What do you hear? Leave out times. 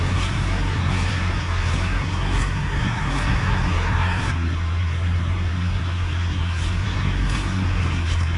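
Diesel engine of a truck loaded high with acacia logs, running steadily under heavy load as it crawls along a rough dirt track, its deep drone stepping up and down in pitch. Scattered clicks and rattles sound over it.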